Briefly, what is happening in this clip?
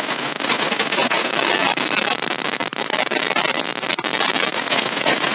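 Compact trim router running at speed and cutting a deep mortise into wood, a dense steady noise with a fine crackle of chips.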